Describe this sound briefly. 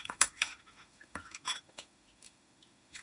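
Metal utensil clinking and scraping against a ceramic bowl, with close-up chewing and mouth sounds in between.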